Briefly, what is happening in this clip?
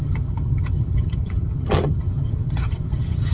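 A car moving slowly, heard from inside the cabin: a steady low engine and road rumble with small scattered clicks and rattles.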